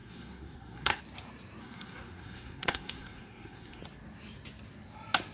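Scissors snipping plastic cable ties on a plastic crate: a few short, sharp clicks, about a second in, near three seconds, and twice close together near the end.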